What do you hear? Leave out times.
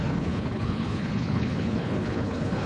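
BNSF double-stack intermodal freight train rolling steadily past, its container-laden well cars running over the rails with a continuous low rumble of wheels and rail joints.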